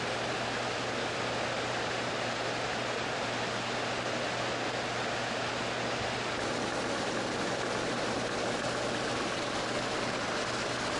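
Paddlewheel aerators churning a shrimp pond: a steady rush of splashing water with a low, even hum of the belt-driven drive underneath. The sound swells up to full right at the start as the aerators are switched on, then holds steady.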